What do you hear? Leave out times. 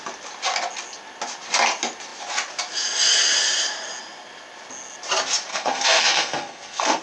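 Handling noises of a plastic milk-carton toy boat being lifted out of bath water and readied: a few scattered knocks and clatters.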